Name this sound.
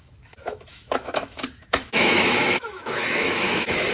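blender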